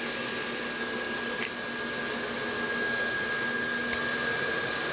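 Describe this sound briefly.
Electric blower fan of an inflatable lawn ornament running steadily.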